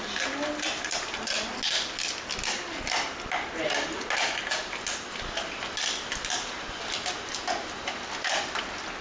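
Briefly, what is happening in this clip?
Dog gnawing and crunching on a chew.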